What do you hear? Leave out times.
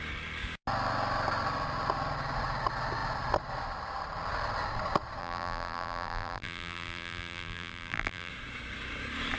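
ATV engine running under throttle.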